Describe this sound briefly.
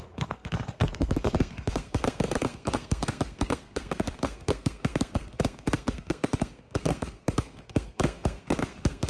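Sicilian 'batteria alla lucchese' fireworks battery firing.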